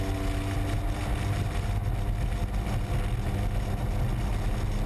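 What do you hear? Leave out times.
Boat outboard motor running at speed, a steady drone under heavy wind and water noise on the microphone.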